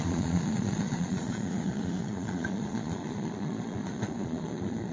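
Passenger train hauled by the Pt47 steam locomotive running on the line as it pulls away, a low rumble that slowly fades.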